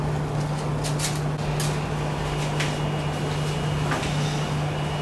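A few light knocks and clicks from a plastic filament spool being fitted onto a 3D printer's top-mounted spool holder, over a steady low hum.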